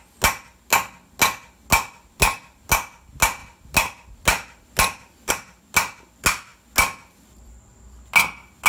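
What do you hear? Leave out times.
Hammer blows on a 17 mm socket set against the inner race of a 1996 Geo Metro's outer rear wheel bearing, driving the bearing out of the brake drum.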